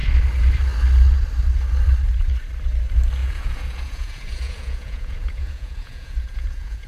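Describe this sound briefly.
Wind rumbling on an action camera's microphone during a snowboard run, with the hiss of the board sliding over snow.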